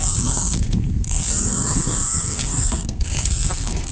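Steady, rough wind and engine noise aboard a motorised outrigger boat (bangka) under way at sea.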